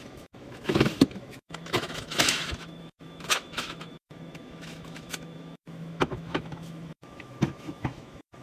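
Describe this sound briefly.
Groceries being restocked into a fridge: plastic bottles and containers knocking and clattering as they are set in place, with packaging rustling. The sound comes in quick bursts, each cut off abruptly, over a faint low hum in places.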